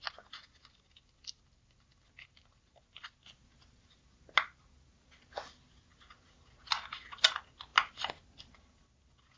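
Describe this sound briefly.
Black origami paper being folded and tucked by hand into a cube unit.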